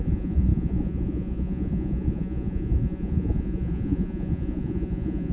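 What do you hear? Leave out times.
Steady low rumble of an airliner in flight, heard from inside the passenger cabin: engine and airflow noise.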